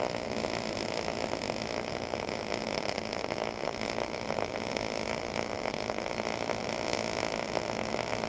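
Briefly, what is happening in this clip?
Short-circuit MIG welding arc crackling and buzzing steadily as a vertical-up cap pass is run on a plate coupon.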